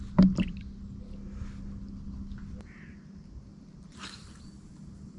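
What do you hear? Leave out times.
Water sloshing faintly around a man wading waist-deep in a river, over a steady low hum.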